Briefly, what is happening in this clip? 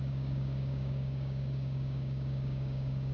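Beechcraft Bonanza A36's six-cylinder piston engine and propeller droning steadily in the climb after takeoff, one strong low hum with overtones.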